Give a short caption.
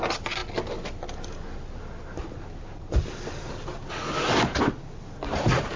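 Foam packing insert being handled and lifted out of a cardboard box.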